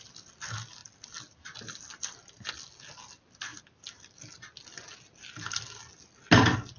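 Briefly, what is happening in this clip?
A spoon stirring thick porridge in a metal pot: soft wet squishing and scraping.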